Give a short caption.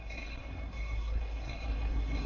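A six-axle diesel locomotive approaching and passing slowly at the head of a double-stack container train.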